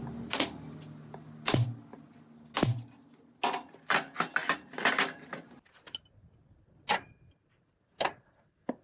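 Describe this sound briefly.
A long run of sharp clicks and knocks, irregularly spaced and sometimes in quick runs, from work on a plywood box.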